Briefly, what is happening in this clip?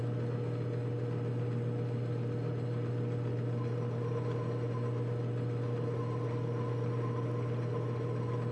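Atlas 618 bench metal lathe running steadily with a constant motor hum while a ball-turning attachment cuts a rounded knob, with a higher whine from the cut that comes and goes.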